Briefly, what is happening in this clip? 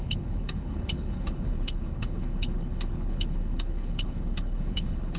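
Semi-truck engine running, heard from inside the cab.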